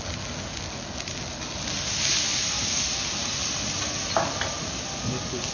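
Wagyu beef searing on a hot steel teppanyaki griddle, a steady sizzle that swells louder about two seconds in as the meat is turned onto the hot plate.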